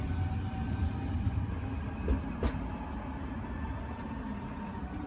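Class 425 electric multiple unit running away from the platform: a steady low rumble with a faint electric hum that slowly fades, and two sharp clicks about halfway through.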